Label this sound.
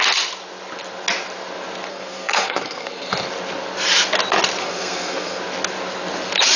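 power drill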